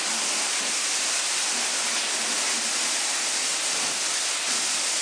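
Car wash pressure-washer wand spraying a steady hissing jet of water onto mud-caked plastic full-body goose decoys.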